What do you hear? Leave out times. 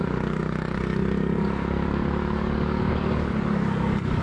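Racing go-kart engine running hard and continuously, its pitch rising and falling repeatedly as it revs up and drops off.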